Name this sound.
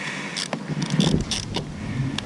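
ratchet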